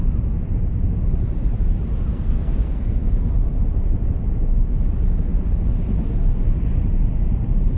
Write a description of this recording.
Helipad, Dunkirk harbour, P&O European Seaway leaving the Charles de Gaulle lock to the left, surf, seagulls and the crane at the floating dock - MOTU traveler Mk3, Rode NT-2A.